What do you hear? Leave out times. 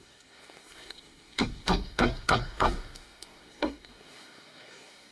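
A tool striking wood in sharp blows.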